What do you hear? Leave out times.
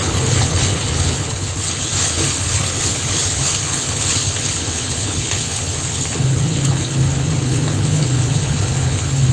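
Sliced onions, garlic and curry leaves sizzling in hot oil in a non-stick wok, with a plastic spatula scraping and stirring.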